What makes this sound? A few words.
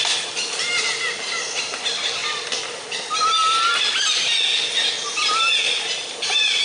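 animal call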